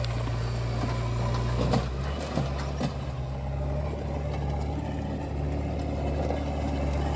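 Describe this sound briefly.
Engine-like running sound for a toy excavator.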